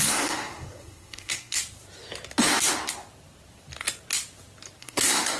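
Toy cowboy revolver firing three bangs about two and a half seconds apart, each fading over about a second, with sharp clicks from the gun between shots.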